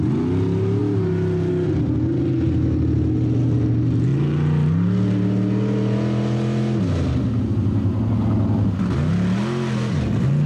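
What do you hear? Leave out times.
Mud racing super truck engine revving hard on the throttle, its pitch climbing and dropping again and again, with several sharp drops as the driver lifts off.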